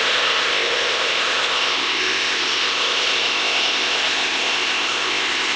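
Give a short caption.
Pressure washer running steadily: a constant motor hum under the hiss of the water jet as a motorcycle and scooter are sprayed down.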